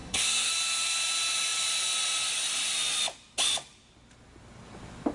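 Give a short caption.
Pneumatic air gun running on the prop-shaft coupler bolts, tightening them.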